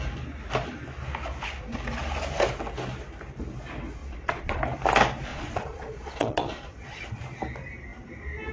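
Handling sounds at a writing desk as a bamboo reed calligraphy pen and paper are worked with: a string of sharp clicks and knocks, the loudest about four to five seconds in, with paper moving.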